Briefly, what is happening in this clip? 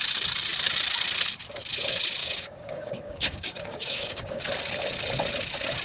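Sandpaper rubbed by hand over the rusty metal legs of an office chair's five-star base: a steady scratchy hiss, broken by about ten short breaks as the strokes stop and restart.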